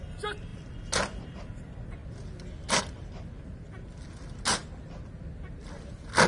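A rifle-armed drill contingent striking drill movements in unison, heard as four sharp cracks about 1.8 seconds apart over a low steady background rumble.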